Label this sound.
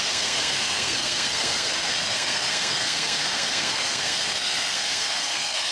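steam locomotive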